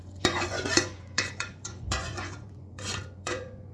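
Steel spoon scraping and knocking against a bowl as fried nuts and vermicelli are tipped into a steel pot of hot milk. There are several short, uneven clattering scrapes.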